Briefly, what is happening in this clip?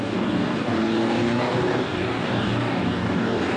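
Several racing mini pickup truck engines running together on a dirt track, their pitches rising and falling.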